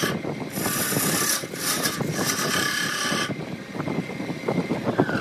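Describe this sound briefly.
Wood lathe turning a redwood blank while a hand-held turning chisel cuts into it.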